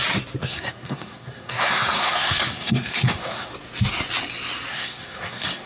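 Pages of a thick glossy photobook being turned by hand: paper rustling and sliding, then three short soft thumps about two and a half to three and a half seconds in.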